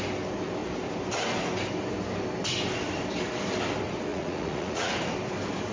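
Bakery dough sheeting machine running with a steady hum, broken by four sudden hissing, clattering bursts that fade away, a second or more apart.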